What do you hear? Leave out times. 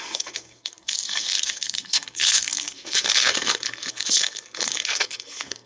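Foil wrapper of a Panini Prizm trading-card pack crinkling and tearing as it is pulled open by hand.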